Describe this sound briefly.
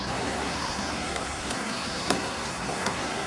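Steady rushing of a river in flood, with small birds chirping and singing over it.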